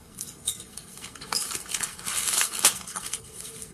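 Clattering and clinking of small objects with rustling at a table, a run of sharp clicks and knocks that grows busier and louder in the middle, with one sharp knock loudest of all.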